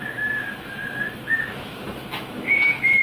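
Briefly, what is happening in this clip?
A person whistling a tune in short held notes that step up and down in pitch.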